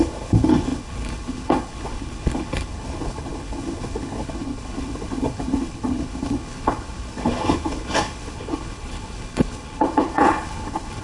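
Light clicks, taps and scrapes of a screwdriver working on a sheet-metal amplifier box, with a louder cluster of knocks near the end.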